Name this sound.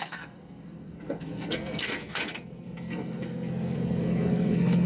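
engine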